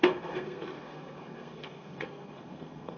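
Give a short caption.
Scattered light clicks and clanks of a headlight and its metal bucket being handled and fitted into a pickup's front end.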